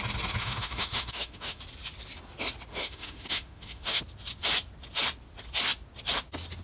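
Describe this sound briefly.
Sandpaper rubbed back and forth by hand over the wooden rear handle (tote) of a Stanley No. 5 bench plane, sanding off glue over a repaired crack.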